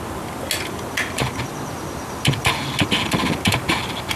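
Manual caulking gun clicking as its trigger is squeezed to push out a bead of construction adhesive: scattered sharp clicks, a few early and more bunched together in the second half.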